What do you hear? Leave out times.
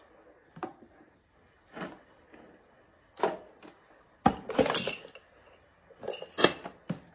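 Small plastic toy trash bins clattering as a reacher-grabber tool grips, lifts and tips them over a plastic wastebasket, with short rattling and rustling stretches as small bits of trash spill in. The clicks and knocks come irregularly, several times throughout.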